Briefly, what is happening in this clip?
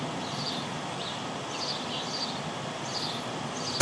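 Outdoor nature sound that changes abruptly several times. A faint hiss comes first.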